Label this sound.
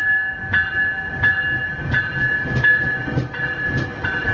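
train bell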